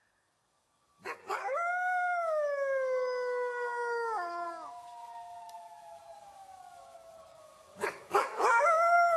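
Wolf howling twice: each howl starts abruptly, rises briefly and then slides slowly down in pitch. The first is long and fades out gradually; the second begins about eight seconds in and drops off just before the end.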